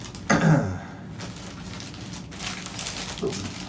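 A man's short, low vocal noise, falling in pitch, about half a second in, then faint rustling and light clicks of plastic as graded comic slabs and bubble wrap are handled.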